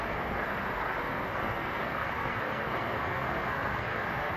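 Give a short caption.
Water pouring down from above and splashing onto a stone floor in a rock grotto: a steady, loud rushing hiss.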